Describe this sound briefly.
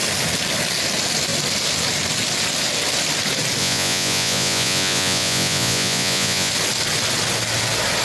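Heavy hailstorm: a steady, dense hiss of hail and rain falling on the road and cars, with a car engine idling low underneath.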